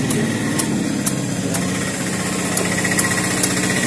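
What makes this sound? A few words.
knife chopping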